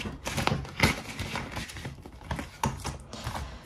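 Clear plastic cash-binder pockets and polymer banknotes rustling and crinkling as they are handled, with scattered light clicks.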